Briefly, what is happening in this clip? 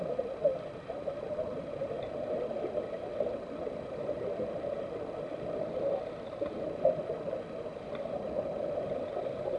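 Underwater sound picked up by a camera in its housing: a steady low hum.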